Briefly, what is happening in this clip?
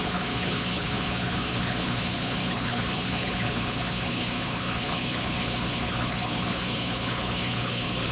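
Sawmill engine running steadily.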